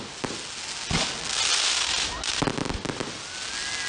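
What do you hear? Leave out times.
Aerial fireworks going off.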